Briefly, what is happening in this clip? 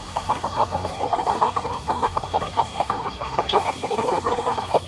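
A flock of chickens clucking, with many short calls overlapping throughout.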